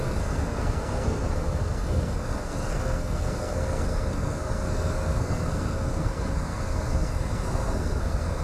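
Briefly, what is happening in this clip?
Yamaha XTZ 250 motorcycle riding steadily at road speed on a rain-wet road: steady wind rush on the microphone over the running single-cylinder engine and tyre hiss.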